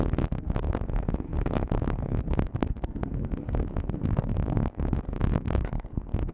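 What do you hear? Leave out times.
Wind buffeting the microphone of a camera carried on a moving bicycle, with many small knocks and rattles from road vibration.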